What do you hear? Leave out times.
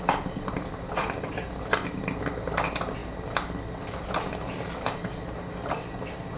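Model sternwheeler steam engine running on steam from a small boiler, beating slowly and evenly.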